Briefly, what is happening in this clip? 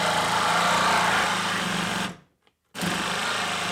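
Hyper Tough 20V cordless reciprocating saw with its stock wood blade cutting through a 2x4, the motor running steadily as the blade saws through the wood.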